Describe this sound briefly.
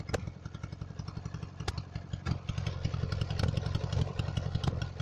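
Lawn tractor engine running under way.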